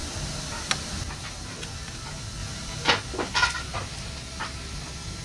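A steady background hiss, with a light click about a second in and a few short scrapes and knocks around three seconds in, as a steel tape measure is handled over the panel.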